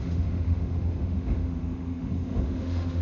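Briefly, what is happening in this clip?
JR East E261 series electric train standing at the platform, its equipment giving a steady low hum.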